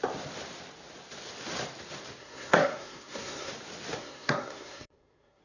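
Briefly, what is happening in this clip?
Black plastic garbage bag rustling and crinkling as it is handled and gathered up, with irregular sharp crackles and a few knocks.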